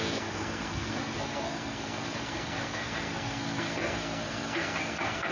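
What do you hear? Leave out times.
Woodworking workshop noise.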